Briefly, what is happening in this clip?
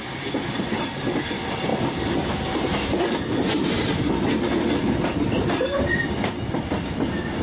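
HST passenger train's wheels running slowly on the rails, heard from on board.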